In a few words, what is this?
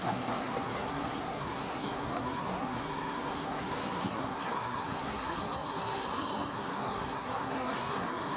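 traffic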